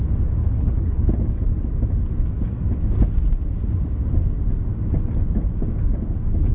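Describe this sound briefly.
Cabin rumble of a 2000 Ford Focus driving over a bumpy road.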